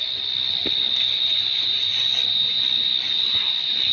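Insects droning, one steady high-pitched buzz that holds an even pitch without a break.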